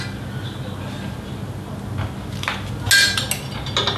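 Metal handlebar knocked onto an air-walker exercise machine's metal frame: one sharp clink with a short ring about three seconds in, among a few lighter knocks and rattles.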